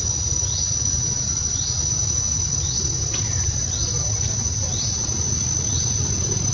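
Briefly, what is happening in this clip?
Insects droning in one steady high-pitched note.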